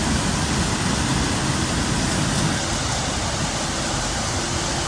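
Heavy downpour in strong wind: a steady rush of rain with a rumble underneath. It breaks off briefly just before the end.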